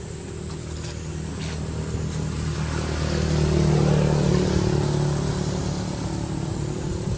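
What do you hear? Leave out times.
A motor vehicle passing by.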